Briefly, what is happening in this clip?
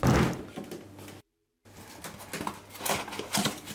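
Objects set down on a wooden table: a few separate knocks.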